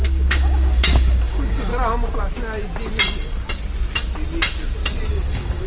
walk thru a big regular outdoor market with all kinds of goods, sold by mostly african french people
international cityscapes - social ambiences and topographic field recordings
Noisiel, France